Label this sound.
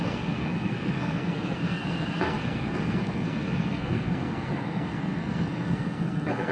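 wind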